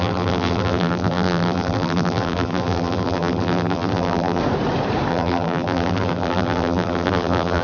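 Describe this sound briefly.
Steady rush of wind on the microphone with tyre and road noise from a Nanrobot N6 72V electric scooter ridden at speed.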